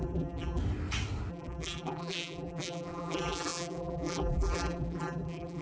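Close-up eating sounds: wet mouth smacks and clicks while chewing Cambodian rice noodles, with two louder slurps of noodles about three and a half and four and a half seconds in.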